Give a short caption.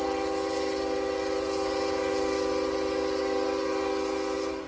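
Norfolk Southern diesel freight locomotive sounding its multi-tone air horn in four blasts, long, long, short, long: the standard grade-crossing signal. The horn sounds over the low rumble of the approaching train.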